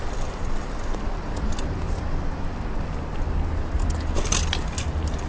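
Riding a bicycle with an action camera: wind buffets the microphone as a steady low rumble, with scattered light rattles and clicks from the bike. A short, denser rattle comes about four seconds in.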